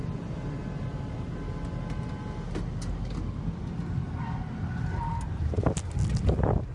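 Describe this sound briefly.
Steady low rumble of engine and road noise from inside a moving car's cabin.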